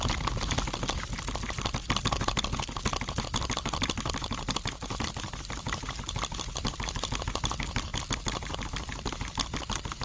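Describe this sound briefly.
Small electric motor of a miniature DIY model machine running steadily with a fast rattling buzz.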